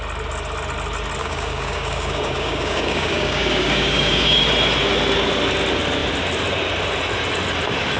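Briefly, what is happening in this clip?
SU46 diesel locomotive running as it approaches and passes.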